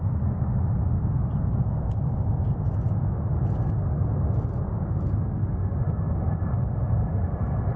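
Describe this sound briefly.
Boeing 747-400's four General Electric CF6 turbofans on final approach with landing gear down, passing close by.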